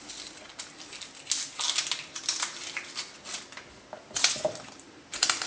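Garlic cloves being peeled by hand on a wooden cutting board: the papery skins crinkle and crackle, with light clicks and taps as cloves are handled and set down. These come in short irregular bursts, the loudest near the end.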